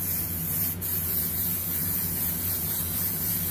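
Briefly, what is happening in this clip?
Gravity-feed airbrush spraying paint through a stencil.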